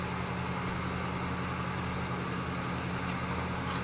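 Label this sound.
hum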